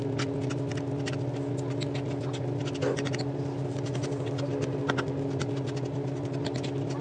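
A pot of chicken soup at a boil, with many small irregular pops and clicks over a steady mechanical hum.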